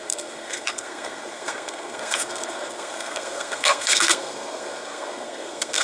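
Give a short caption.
Steel parts of a Fiat MultiAir valve spring compressor tool clinking and clattering as they are handled and fitted together.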